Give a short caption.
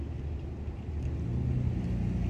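A car pulling away and driving slowly past at low speed.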